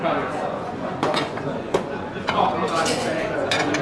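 Ceramic plates and utensils clattering in a busy restaurant kitchen during plating, with a few sharp clinks.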